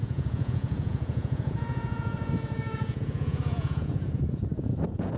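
Motorcycle engine running in street traffic, its rapid low pulsing steady throughout. A vehicle horn sounds one steady note for about a second in the middle, and wind buffets the microphone near the end.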